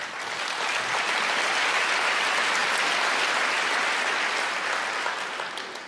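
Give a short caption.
Congregation applauding in a large hall.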